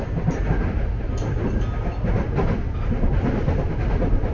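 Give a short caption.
KRL Commuter Line electric train running along the track: a steady low rumble with wheel clatter over the rails.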